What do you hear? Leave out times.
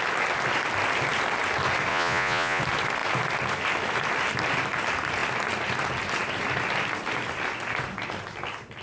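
Concert audience applauding.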